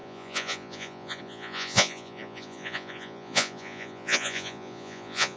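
A small cardboard box being handled and opened by hand: scattered light taps, scrapes and rustles of cardboard, the sharpest a little over one and a half seconds in. A faint steady hum runs underneath.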